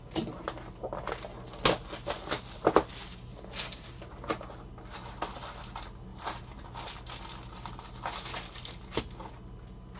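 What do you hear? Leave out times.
A Select H2 basketball card box being unpacked and its foil card packs handled and torn open: rapid clicks and taps of packs and cards set down on the table, with plastic wrapper crinkling.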